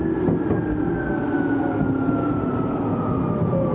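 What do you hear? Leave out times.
Tokyu 8500 series commuter train slowing down, heard from inside the car: the traction motors whine steadily downward in pitch under braking while the running noise fades as the train comes to a stop.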